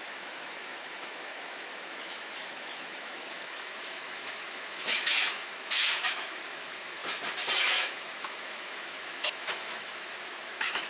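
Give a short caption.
Commercial wok-cooking kitchen: a steady rushing noise from the burners and extractor, broken by several short loud bursts of sizzling as food or liquid hits the hot wok, with a few sharp metal clinks of a ladle or utensil.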